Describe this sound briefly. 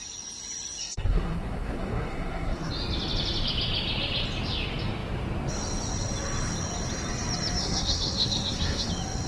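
Several different bird recordings spliced together.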